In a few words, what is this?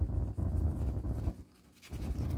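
coin scratching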